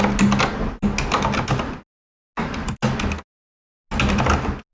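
Typing on a computer keyboard: runs of quick key clicks, broken by short stretches of dead silence between bursts.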